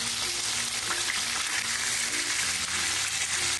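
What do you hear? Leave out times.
Pieces of snakehead (dalag), catfish and tilapia frying in hot cooking oil in a pan.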